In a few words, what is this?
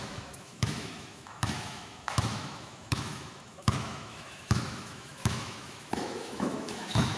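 basketball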